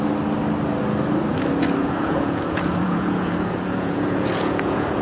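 Steady motor hum over a background rush, its low droning tone stepping up in pitch about one and a half seconds in, with a few faint clicks.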